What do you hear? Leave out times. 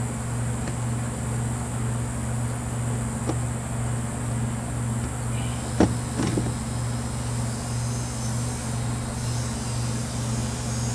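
Steady low machine hum with a slight, even pulsing, broken by a few light knocks and taps from objects handled on a table.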